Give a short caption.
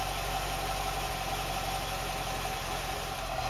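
A 2010 Chevrolet Camaro SS's 6.2-litre LS3 V8 cranks, catches and settles into idle, heard from inside the car.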